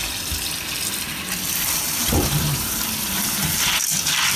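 Kitchen tap water running over dry pinto beans as they are rinsed, growing louder, with a few sharper splashes about a second before the end.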